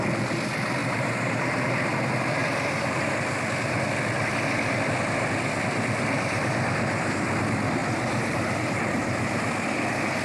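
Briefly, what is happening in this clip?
Three ALCo 44 class diesel-electric locomotives hauling a container train past at close range: a loud, steady din of engines and wheels.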